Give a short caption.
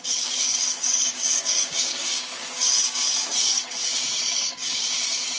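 Hand tool scraping and rubbing on wood in quick, repeated strokes.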